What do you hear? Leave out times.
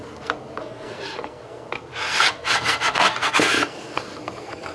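Hands working a sealed cardboard trading-card box open: irregular bursts of scraping and rubbing of cardboard as the box is handled and its inner box is slid out of the sleeve.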